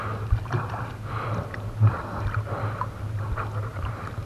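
Shallow river water sloshing and splashing around hands picking fish from a trammel net, in a run of small splashes. A louder thump comes about two seconds in.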